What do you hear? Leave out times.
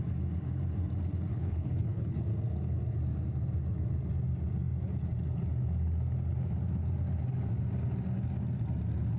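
A pack of bomber-class dirt-track race cars running together, the engines of several cars blending into one continuous drone.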